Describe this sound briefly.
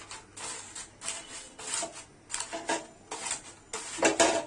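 Sheets of paper rustling and crinkling in a series of short, irregular bursts as they are pressed down into an aluminium cooking pot with a wooden spatula, with light scrapes of the spatula against the pot.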